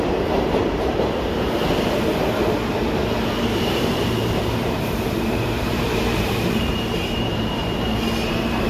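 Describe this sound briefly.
An R160-series New York City Subway train pulls into an underground station, its wheels giving a continuous loud rumble on the rails.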